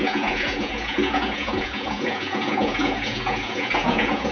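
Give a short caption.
Water from a tap fitted with a portable instant water geyser running into a plastic jug.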